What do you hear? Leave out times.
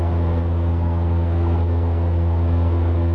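Piston engine and propeller of a single-engine light airplane droning steadily in flight, heard from inside the cabin as a loud, even low hum.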